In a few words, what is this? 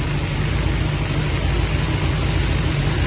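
car engine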